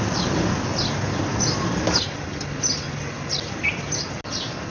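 A small bird chirping repeatedly in the background: short, high, downward-falling chirps about two a second, over a faint steady hiss.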